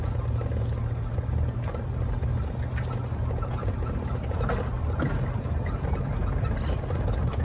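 Golf cart on the move: a steady low rumble with a few light clicks and rattles.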